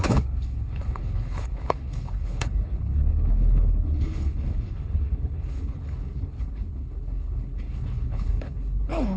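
Low, steady rumble of a car heard from inside the cabin, with a sharp knock at the start and a few light clicks.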